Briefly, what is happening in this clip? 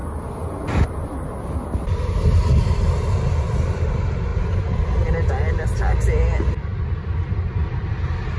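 Steady low rumble of road and engine noise heard from inside a moving car.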